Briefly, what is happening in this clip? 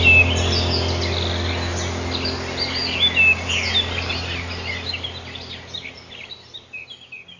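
Many small birds chirping and twittering over a steady low hum.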